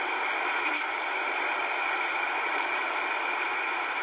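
Steady static hiss from the speaker of a National 8-channel 500 mW citizens band transceiver, with no station coming through.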